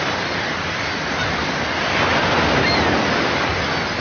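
Wind rushing over the microphone, a steady noise that swells a little in the middle, with a few faint short high tones.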